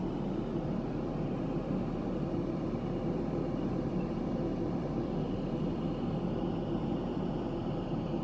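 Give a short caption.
Steady low hum and whir of a mains-powered workshop machine running without change.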